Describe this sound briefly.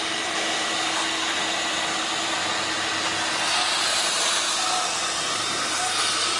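Spray-extraction upholstery cleaner running, its hand wand drawn over seat upholstery: a steady suction hiss over a low motor hum as it sprays cleaning solution and vacuums it back up.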